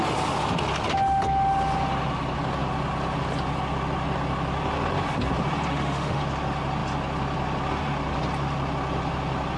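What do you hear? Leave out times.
Pickup truck engine idling steadily.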